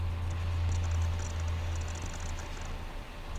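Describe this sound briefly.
Low steady hum with faint scattered clicks of a computer mouse and keyboard, picked up by a screen-recording microphone while the presentation is navigated.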